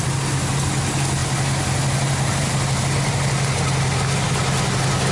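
1980s square-body pickup truck engine idling steadily, an even low drone with no revving.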